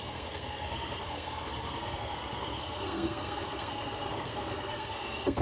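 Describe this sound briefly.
Cordless drill spinning a hole saw through the wall of a plastic barrel.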